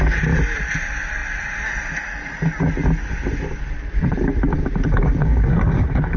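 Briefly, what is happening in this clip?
Wind buffeting a handheld action camera's microphone as a low, uneven rumble.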